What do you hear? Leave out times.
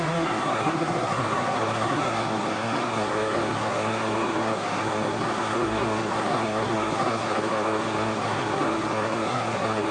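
2016 Honda CBR650F's inline-four engine idling steadily through a Two Brothers Racing aftermarket exhaust.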